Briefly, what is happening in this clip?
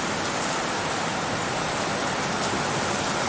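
Steady rain-like noise, an even hiss with no pattern or break, used as the masking track of a subliminal recording to hide quiet spoken affirmations.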